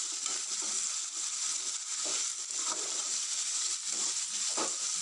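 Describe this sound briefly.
Chopped tomatoes and sliced onions sizzling in hot oil in a metal pan, stirred with a metal slotted spoon that scrapes against the pan again and again over a steady frying hiss.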